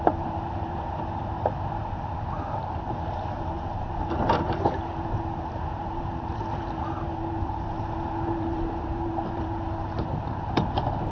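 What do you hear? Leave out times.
Water washing steadily along the hull of a First 30 sailboat under sail in light wind, with scattered knocks and creaks from the boat and its rigging.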